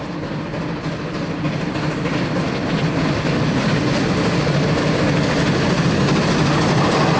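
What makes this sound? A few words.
steam train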